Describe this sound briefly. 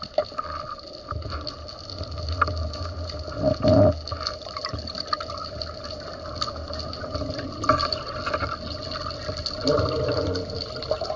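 Underwater sound on a spearfishing dive.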